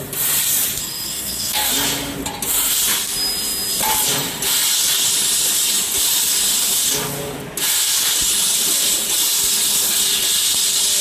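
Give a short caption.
A 2 kW laser tube cutter cutting thin stainless steel square tube.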